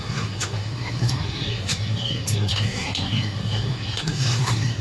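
People eating rice and curry by hand from steel plates: scattered soft clicks and wet squelches of fingers mixing rice against the metal plates and of chewing, over a steady low hum.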